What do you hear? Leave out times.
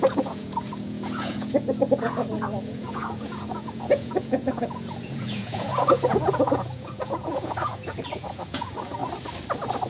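A flock of chickens clucking over and over as they peck at feed.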